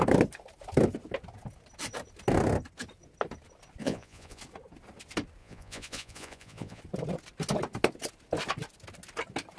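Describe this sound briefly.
Tile-setting work on large porcelain floor tiles: a few short bursts of rapid knocking.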